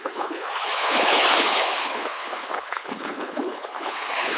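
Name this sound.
sea waves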